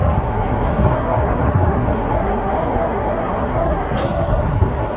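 Jet engines of a Boeing 787 at takeoff power as the airliner climbs out, a steady deep rumble with a faint steady whine in it. A brief high chirp sounds about four seconds in.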